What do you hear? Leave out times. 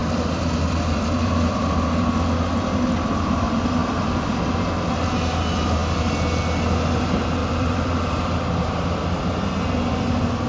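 Hyundai 215L crawler excavator's diesel engine running steadily under load while it digs and swings its bucket.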